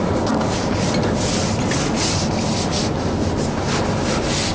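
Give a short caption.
A cloth rag rubbing over the painted sheet-metal hood of a tractor in repeated strokes, wiping off paste polish after buffing.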